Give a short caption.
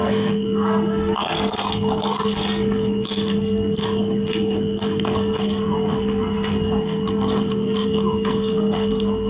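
Close-up crunching bite into a crisp, hollow fuchka (pani puri) shell soaked in tamarind water.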